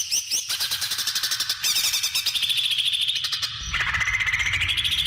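Green leafbird (cucak ijo) calls played as a trapping lure: fast runs of sharp, high chattering notes in repeated phrases, switching to a new phrase every second or two and fading near the end, over a low background noise.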